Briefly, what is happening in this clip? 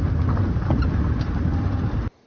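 Electric golf cart driving uphill on gravel.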